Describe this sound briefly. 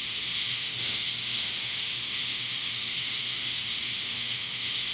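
Steady outdoor night ambience: an even high hiss.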